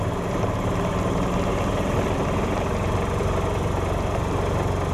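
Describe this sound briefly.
Golf cart driving along with its engine running steadily.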